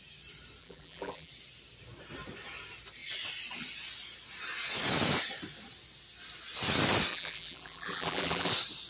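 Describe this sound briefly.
1937 Porter 0-4-0T narrow-gauge steam locomotive starting off slowly, with steam venting at the cylinders.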